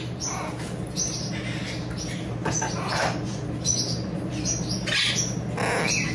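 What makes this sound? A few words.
parrot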